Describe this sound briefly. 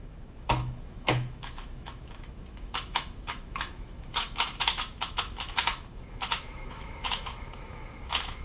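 3x3 Rubik's cube being turned fast in a speedsolve: a rapid run of plastic clicks and clacks as the layers snap round.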